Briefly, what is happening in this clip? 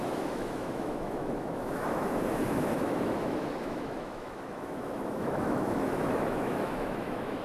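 Sea waves breaking on a sandy beach and washing up the shore.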